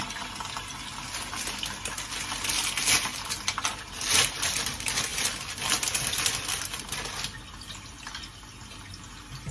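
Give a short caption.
Food sizzling and crackling in a covered frying pan on a gas stove.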